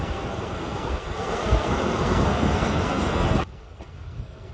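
Wind buffeting the microphone over ocean surf, a rushing noise that grows louder, then drops off suddenly a little over three and a half seconds in to a quieter wind hiss.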